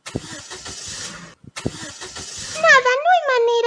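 Car engine cranking twice, each try lasting about a second and sputtering out without catching: an engine that won't start because the tank has run out of petrol.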